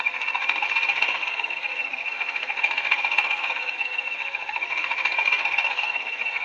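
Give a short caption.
Class 20 diesel's English Electric eight-cylinder engine, recorded for a model-railway sound decoder and played through the model's small speakers with almost no bass, running through its cold-start warm-up. A high whine sits over the engine beat.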